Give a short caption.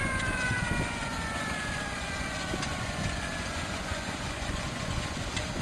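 Small Fowler stationary engine running a belt-driven water pump.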